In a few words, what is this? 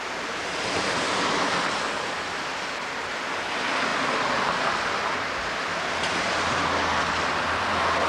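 road traffic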